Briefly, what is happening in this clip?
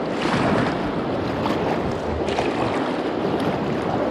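River rapids: a steady rush of moving water around the kayak.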